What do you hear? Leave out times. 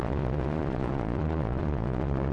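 Space Shuttle Atlantis's solid rocket boosters and main engines during ascent: a loud, steady, deep rumble.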